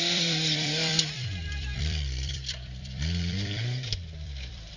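Off-road 4x4's engine revving under load, its pitch sinking about one and a half seconds in, climbing again and then dropping off sharply about four seconds in. A few sharp knocks are mixed in.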